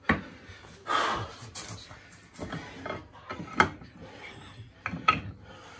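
Scattered sharp metal knocks and clicks of tools being handled on the machine, with a short scrape about a second in.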